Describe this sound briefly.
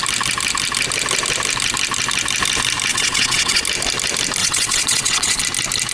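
Model electromagnetic beam engine of brass and steel running steadily. Its two solenoid coils drive the plungers, rocker beam and flywheel, making a fast, even mechanical clatter.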